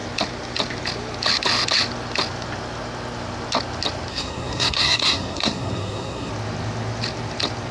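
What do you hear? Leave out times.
Camera lens autofocus motor clicking sharply and irregularly.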